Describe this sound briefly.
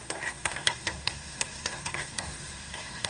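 Spatula stirring onions, ginger garlic paste and whole spices in a non-stick pot.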